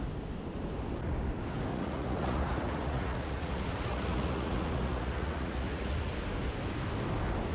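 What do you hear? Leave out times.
Ocean surf breaking and washing up the sand, with wind buffeting the microphone. It is a steady rush of noise that swells and eases as the waves come in.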